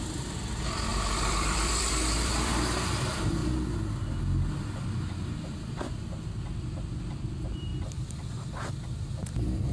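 Vauxhall Astra VXR's turbocharged 2.0-litre four-cylinder engine heard from inside the cabin, pulling up through the revs with a rising pitch twice, about two and a half seconds in and again near the end, over steady road noise.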